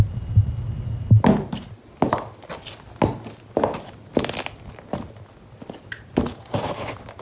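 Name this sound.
footsteps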